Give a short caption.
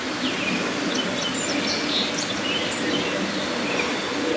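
Small birds chirping and singing over a quiet outdoor background.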